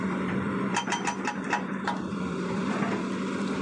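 Excavator engine running with a steady hum, and a quick run of sharp knocks about a second in, like a hydraulic rock breaker hammering.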